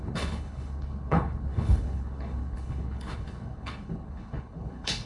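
Whirlpool WFO3P33DLXUK dishwasher in its 65 °C main wash: a steady low hum from the running machine under irregular knocks and splashes from inside the tub, the sharpest a little after four and a half seconds in.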